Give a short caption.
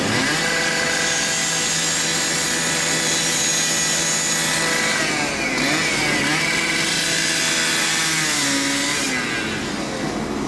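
A steady engine drone.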